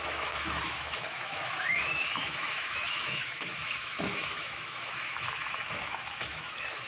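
Chicken feet simmering in sauce in a wok, a steady bubbling hiss, while a spatula stirs them with a few scrapes and knocks against the pan.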